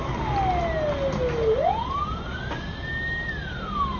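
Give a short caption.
Emergency vehicle siren wailing.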